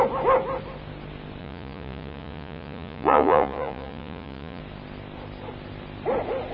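A dog barking in three short bouts of two or three barks each, about three seconds apart, over a faint steady hum.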